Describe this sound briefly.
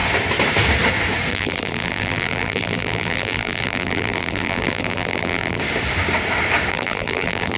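Passenger train running at speed, heard from the window of one of its coaches: a steady rumble and rush of air.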